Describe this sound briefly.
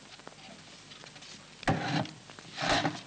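Scattered clicks and knocks with three short clattering bursts.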